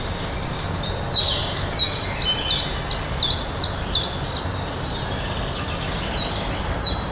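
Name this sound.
songbird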